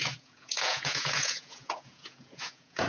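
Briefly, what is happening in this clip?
Trading card pack wrappers being torn open and crinkled, with cards handled between the tears: a run of short, irregular ripping and rustling sounds.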